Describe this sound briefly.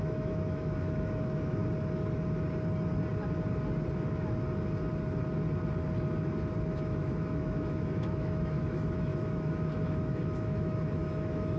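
Airbus A220-300's Pratt & Whitney PW1500G geared turbofans at climb power, heard inside the cabin as a steady loud drone with steady tones over the rushing noise.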